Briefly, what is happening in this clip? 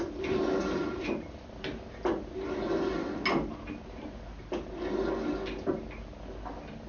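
Steel hand tools worked against the spindle of a Standard Modern 10-inch lathe during a spindle-bearing replacement.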